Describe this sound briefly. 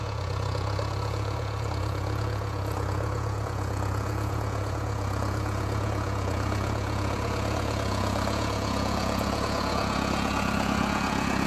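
Mahindra Arjun Novo 605 DI-i tractor's diesel engine running steadily while it pulls a seed drill.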